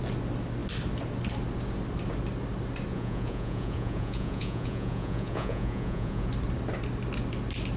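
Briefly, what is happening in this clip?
Scattered small clicks and taps of hands handling a quadcopter drone frame and its small parts and tools on a rubber work mat, with a few sharper clicks, over a steady low hum.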